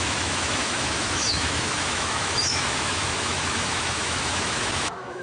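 Small waterfall splashing steadily into a pond, an even rush of water, with two short high chirps about one and a half and two and a half seconds in. The rush cuts off abruptly near the end.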